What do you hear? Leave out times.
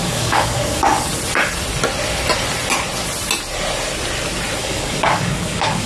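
A metal spoon clinking and tapping against a metal cooking pan, about a dozen sharp, irregularly spaced knocks over a steady low hiss.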